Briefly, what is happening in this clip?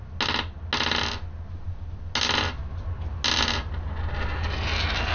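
Small metal objects, pistol cartridges, set down one at a time on a wooden tabletop.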